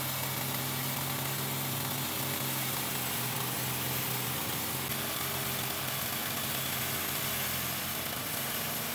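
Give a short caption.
Engine-driven horizontal band sawmill running steadily under load, its band blade cutting lengthwise through a log.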